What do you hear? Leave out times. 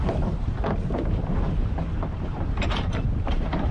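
Steady low wind rumble on the microphone on an open boat.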